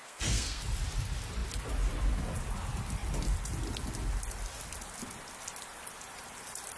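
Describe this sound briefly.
Heavy rain falling steadily, with two claps of thunder.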